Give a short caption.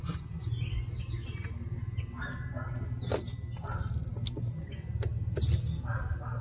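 Small birds chirping in quick, short, high notes again and again, over a low rumble with scattered clicks and knocks.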